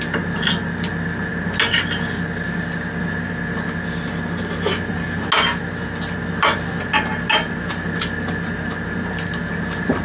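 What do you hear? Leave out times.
Spoon and fork clinking against a ceramic plate at irregular intervals during a meal, over a steady background hum.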